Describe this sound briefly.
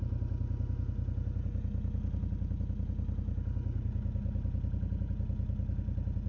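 Can-Am Renegade 800 ATV's V-twin engine running under way.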